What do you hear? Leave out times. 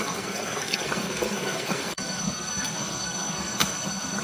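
Steady rushing of running water, with a faint, steady high insect whine over it and a few light clicks.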